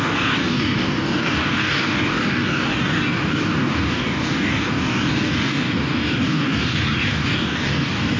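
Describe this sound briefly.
Train running on rails: a steady rumbling ride noise, as heard from aboard a moving train.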